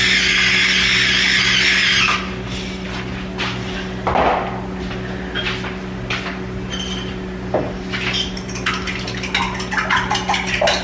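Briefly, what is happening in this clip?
A fork beating eggs in a glass bowl.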